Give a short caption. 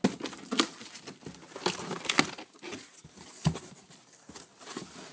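Cardboard shipping box being handled and opened by hand: irregular crackling, scraping and rustling of the cardboard, in clusters.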